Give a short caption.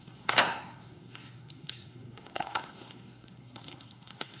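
Plastic shrink wrap on a Blu-ray case being slit with a folding knife and peeled off.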